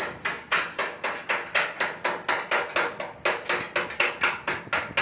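Steady hand-hammering on a ship's steel door frame: sharp blows at about four a second, each with a short ring.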